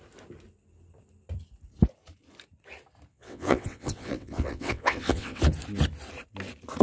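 A metal bar scraping and rubbing at a hornet nest wedged between wooden boards, in quick irregular strokes that start about three and a half seconds in, after a single sharp knock about one and a half seconds in.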